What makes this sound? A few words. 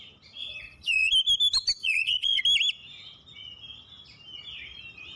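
magpie-robin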